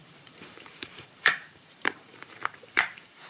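Sharp clicks of plastic Skylanders figures being picked up and knocked against one another: two loud clicks about a second and a half apart, with a few fainter ones between.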